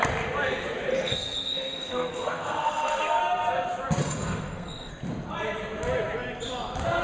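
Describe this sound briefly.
Volleyball play in a large gym: the ball being struck and hitting the floor in sharp smacks.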